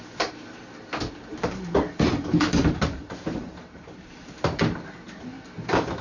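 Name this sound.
kitchen clatter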